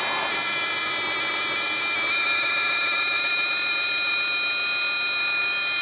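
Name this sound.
warning buzzer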